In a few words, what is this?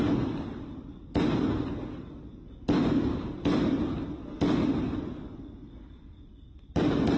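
fireworks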